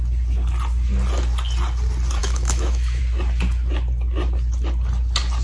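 Close-up eating sounds: chewing with short crisp crunches and mouth clicks scattered through, over a steady low hum.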